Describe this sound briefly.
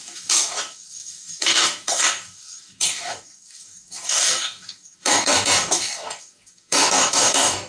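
Steel ladle scraping and knocking in an aluminium pressure cooker as a vegetable sabzi is stirred, with irregular clinks of steel spoons and bowls on the stovetop.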